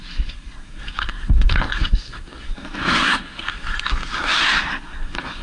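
Dry red dirt balls crushed in bare hands. About one and a half seconds in comes a burst of sharp crunching and crackling, the loudest part. The crumbled dirt then rustles and sifts through the fingers in two longer gritty stretches.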